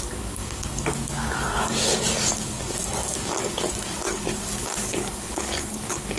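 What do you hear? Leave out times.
A person chewing a mouthful of sushi roll.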